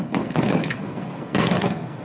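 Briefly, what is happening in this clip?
Aerial fireworks display: an irregular run of shell bursts and bangs, several close together at times.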